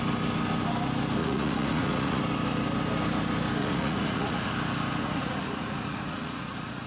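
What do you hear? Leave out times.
A steady low engine hum.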